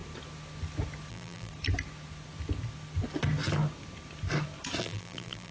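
Light clicks and knocks of small metal and plastic parts being handled: an SMA adapter screwed onto a handheld RF power meter and the meter set down on a cutting mat. The loudest cluster comes a little past the middle, over a faint steady hum.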